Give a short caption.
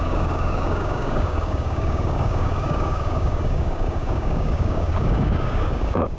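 Motorcycle engine running while under way, with steady wind and road noise.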